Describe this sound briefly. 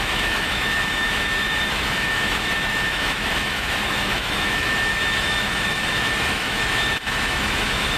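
Steady, loud noise of running machinery with a constant high whine over it, unchanging throughout.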